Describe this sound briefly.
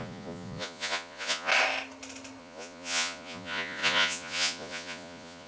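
A plastic dish-soap bottle and a pan handled with bare feet at a kitchen sink.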